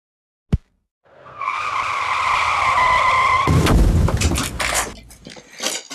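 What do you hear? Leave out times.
Two hard claw-hammer blows on a wooden cabinet.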